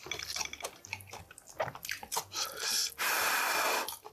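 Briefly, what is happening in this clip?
Close-up chewing of a mouthful of gimbap and spicy ramen, with quick, irregular wet clicks.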